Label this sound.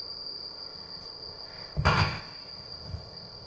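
frying pan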